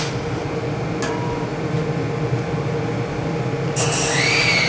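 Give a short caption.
Seibu 20000 series electric train pulling away, its Hitachi 3-level IGBT VVVF inverter and traction motors whining.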